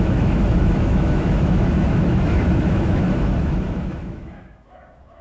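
Loud, steady roar of an aircraft in flight, heavy in the low end, fading out between about three and a half and four and a half seconds in.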